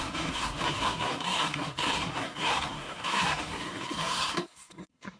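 Hacksaw sawing through the button posts of a Grohe Grohtherm SmartControl shower valve, in rasping back-and-forth strokes that stop near the end.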